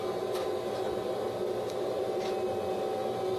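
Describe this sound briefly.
Kone elevator car running, heard from inside the cab: a steady hum with a faint held whine.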